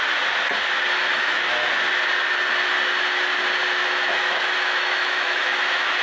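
Steady background hiss with a faint low hum, broken once by a single sharp click about half a second in.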